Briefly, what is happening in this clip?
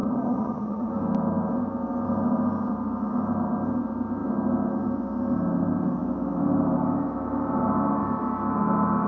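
Gongs played as a continuous gong-bath wash.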